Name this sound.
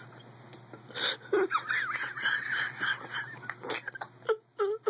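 laughter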